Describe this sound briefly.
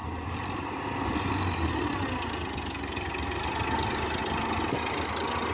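Farm tractor's diesel engine running steadily under load as it hauls a trolley full of sand.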